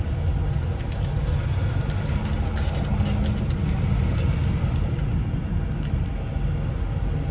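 Steady low rumble of a semi truck's engine idling, heard inside the cab, with a few faint clicks of a headset being handled.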